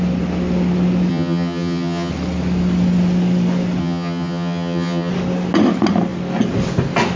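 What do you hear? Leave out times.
Steady low hum in the room.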